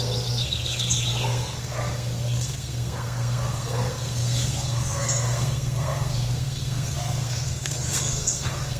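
Outdoor garden ambience: a few short, high bird chirps now and then over a steady low hum.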